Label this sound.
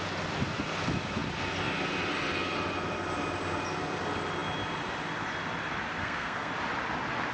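traffic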